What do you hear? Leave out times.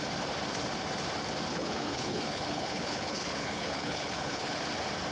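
A small sailing yacht's motor running steadily under way, a constant even drone with no change in speed.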